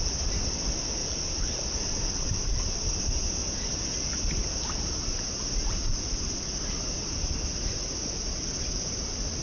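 Steady rushing of river water, with a constant high-pitched insect drone over it and a few faint knocks.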